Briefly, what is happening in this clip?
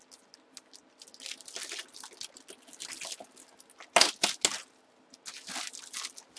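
Plastic packaging being torn open and crinkled by hand, in several separate bursts of crackling.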